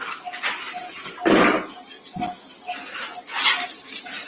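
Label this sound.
surgical instruments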